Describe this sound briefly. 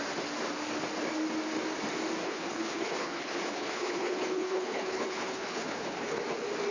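JNR 205 series Yamanote Line electric train pulling out of the platform. Its traction motors give a slowly rising whine as it picks up speed, over steady running noise from the passing cars.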